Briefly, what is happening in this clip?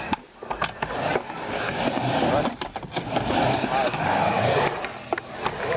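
Skateboard wheels rolling on a ramp, with several sharp clacks as the board and trucks hit the ramp's edge and coping.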